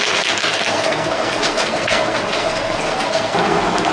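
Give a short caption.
Cooking sounds at a stove: a few clatters as gnocchi are tipped from a bag into a pot.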